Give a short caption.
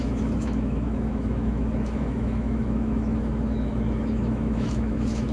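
A steady low hum, with a few faint soft rustles as toppings are laid onto a sub sandwich by hand.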